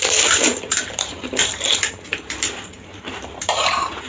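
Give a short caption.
Close-miked eating of pani puri: crisp, hollow puri shells crackling and crunching as they are bitten and chewed, with wet chewing between bites. Scattered sharp clicks and taps run through it.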